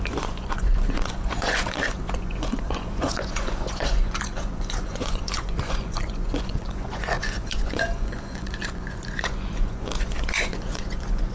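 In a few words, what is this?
eating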